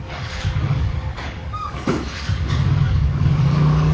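A low engine hum that grows louder over the second half, with a single sharp click about two seconds in.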